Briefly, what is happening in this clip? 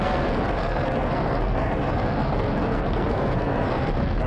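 Steady, loud road and wind noise inside a car driving at highway speed, picked up by a dashboard camera's microphone.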